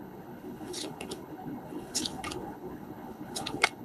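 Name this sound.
trading cards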